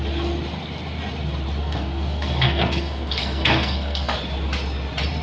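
Daewoo wheeled excavator's diesel engine running steadily while its bucket digs in the trench, with sharp metal knocks and clanks from the bucket and arm, the loudest about two and a half and three and a half seconds in.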